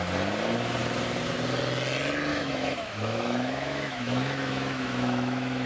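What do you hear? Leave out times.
A 4x4 trial truck's engine revved hard under load as the truck churns through muddy water and climbs out of the pit.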